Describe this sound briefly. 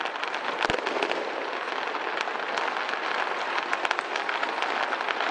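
Fireworks display: sharp bangs of bursting aerial shells over a steady, dense crackle of crackling stars. The bangs come often in the first part and thin out later, while the crackle runs on.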